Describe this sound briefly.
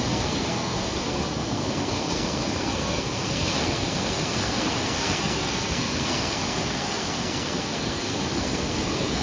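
Black Sea storm surf breaking and washing up a sandy beach.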